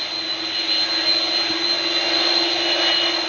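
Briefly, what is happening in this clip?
McDonnell Douglas MD-11 tri-jet's engines running at idle while it holds on the runway before its takeoff roll.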